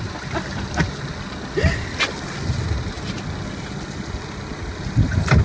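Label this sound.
laughter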